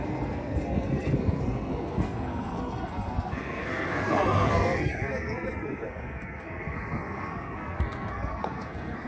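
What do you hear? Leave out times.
Road traffic ambience: vehicles passing several times, each swelling and fading.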